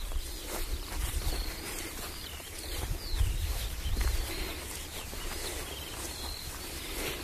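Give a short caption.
Birdsong in open grassland: short curling chirps and warbles scattered throughout, over a low wind rumble and the occasional rustle of footsteps through grass.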